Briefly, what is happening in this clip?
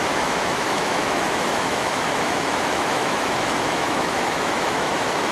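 A steady, even rushing noise with no distinct events, unchanging in level throughout.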